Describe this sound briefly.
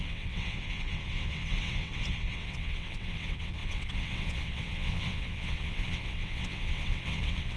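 Wind rushing over the microphone of a camera on a harness-racing sulky moving at speed behind a trotting horse, with a low rumble underneath.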